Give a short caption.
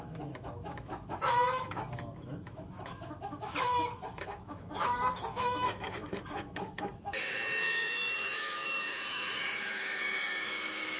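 An angle grinder cuts through the steel of a rusty tractor disc-plough blade.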